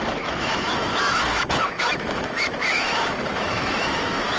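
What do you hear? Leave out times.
Onboard sound of a 2WD electric RC off-road buggy with a 17.5-turn brushless motor driving on dirt: the motor's whine rises and falls with the throttle over a loud rumble of tyres on dirt and chassis vibration.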